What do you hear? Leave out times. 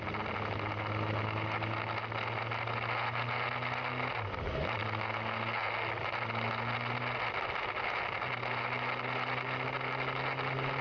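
Motorcycle engine heard from an onboard camera.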